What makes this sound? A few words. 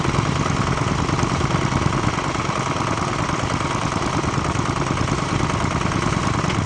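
walking tractor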